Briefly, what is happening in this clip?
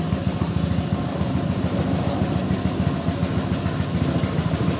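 Small boat motor running steadily at constant speed, pushing a wooden canoe through still floodwater; a dense, fast low pulsing that does not change throughout.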